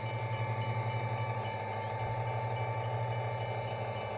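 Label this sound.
crossing bell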